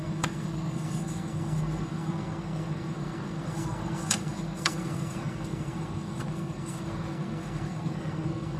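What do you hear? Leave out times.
Steady low machine hum in the background, with a few faint clicks and a tap as the plastic cover of a Bluetooth speaker is fitted and turned into its latches.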